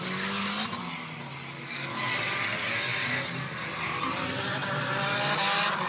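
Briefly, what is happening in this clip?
Several stock car engines racing together, their pitch rising and falling as the cars accelerate and lift off round the track.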